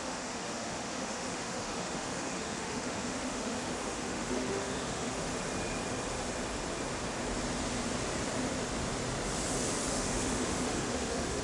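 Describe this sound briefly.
An old 2000-series Seoul Metro Line 2 electric train pulls out of the station.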